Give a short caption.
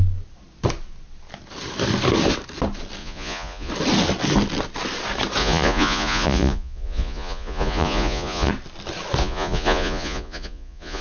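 Cardboard shipping box being opened and handled with gloved hands: irregular rustling, scraping and tearing of the cardboard packaging.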